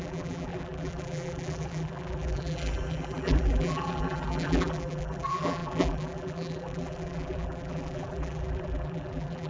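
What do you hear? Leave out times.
Onboard running noise of a Tobu 9000 series electric commuter train: a steady rumble and hum with scattered clicks and two short bursts of hiss.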